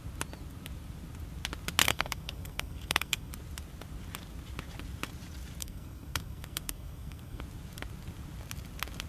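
Stick campfire crackling, with irregular sharp snaps and pops, a cluster of them about two seconds in, over a low steady rumble.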